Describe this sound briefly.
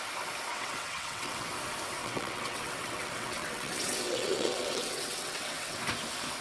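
Bathroom sink tap running a thin stream of water into the basin and drain, a steady splashing hiss.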